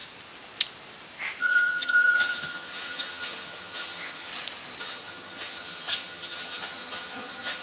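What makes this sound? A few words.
insects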